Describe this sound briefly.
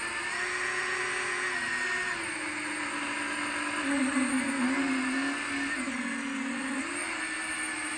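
FPV quadcopter's motors and propellers whining close to the onboard microphone, the pitch stepping up and down again and again with throttle changes.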